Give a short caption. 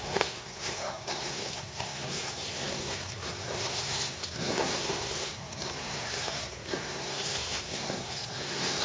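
Wet laundry being swirled and turned by hand in a plastic washtub of soapy water: irregular sloshing and splashing, the clothes being agitated to work up a lather.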